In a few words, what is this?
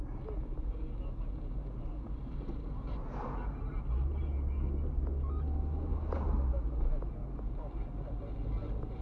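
car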